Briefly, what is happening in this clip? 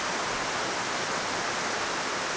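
Steady rushing of flowing water.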